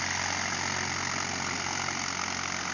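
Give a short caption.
Light propeller training airplane's engine running as the plane rolls past on the ground.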